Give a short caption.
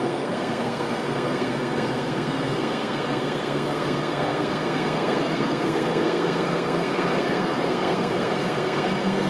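Class 390 Pendolino electric multiple unit pulling away and running past at close range: a steady rolling rumble of wheels on rail that grows slowly louder as it gathers speed.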